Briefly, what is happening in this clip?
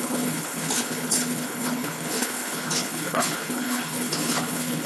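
Seedai balls deep-frying in oil in a kadai with a steady sizzle, while a steel slotted spoon stirs them and clicks against the pan.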